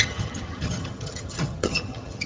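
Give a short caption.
Badminton rally: rackets strike the shuttlecock back and forth in sharp cracks.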